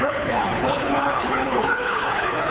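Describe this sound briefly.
Several voices shouting and calling out over one another in a large gym hall: spectators and coaches yelling to wrestlers on the mat. A few dull thuds are heard among them.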